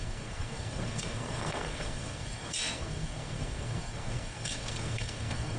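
Handling noise of aluminium channel strut on roof-rack crossbars: a few light clicks and taps, and a short rattling zip near two and a half seconds in, typical of a tape measure blade retracting, all over a steady low hum.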